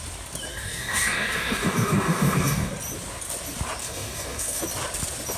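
A horse whinnies once, starting about half a second in and lasting about two seconds, over the soft hoofbeats of a horse cantering on dirt arena footing.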